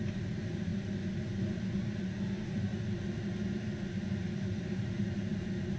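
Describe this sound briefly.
Steady low in-flight rumble of a KC-10 Extender tanker, heard from inside at the boom operator's window during aerial refueling, with a faint steady whine above it.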